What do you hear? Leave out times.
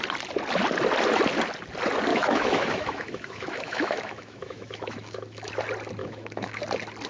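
Legs wading through shallow water over a pebbly seabed, with irregular splashing and sloshing at each step, close by.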